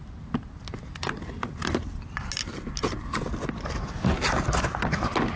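Plastic wrapping of a new engine air filter being torn open by hand: irregular crinkling and sharp crackles, loudest about five seconds in.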